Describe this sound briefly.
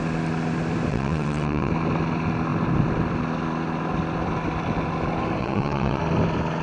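Amphibious ultralight's engine and propeller running at a steady drone as the aircraft taxis on the water.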